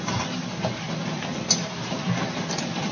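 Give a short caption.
Chicken feet frying in thick, reduced adobo sauce in a cast iron skillet, sizzling with scattered small pops and clicks.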